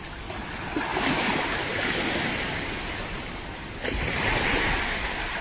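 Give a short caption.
Small waves lapping and washing up a sandy beach.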